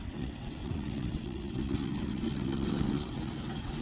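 An engine running at a steady speed, a little louder in the middle.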